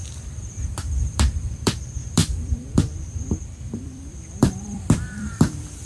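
Footsteps on dry dirt, short sharp steps about two half a second in two runs, with a thin steady high insect drone behind them.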